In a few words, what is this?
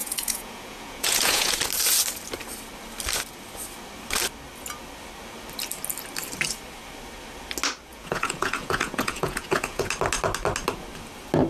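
deep frying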